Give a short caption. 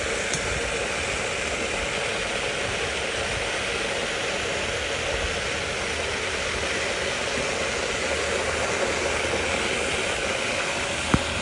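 Garden hose spray nozzle shooting a jet of water onto wood mulch.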